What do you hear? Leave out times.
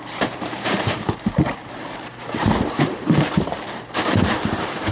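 Tissue paper crinkling and rustling as a cardboard shoe box is opened and the wrapping folded back, with a few knocks from the box.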